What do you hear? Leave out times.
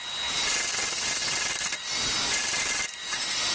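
Power hammer striking hot steel in fast, continuous blows, with steady high-pitched tones from the machine running under them.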